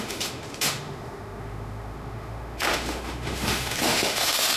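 Craft supplies being handled: a sharp click a little under a second in, a louder click near the middle, then rustling and crinkling that grows toward the end.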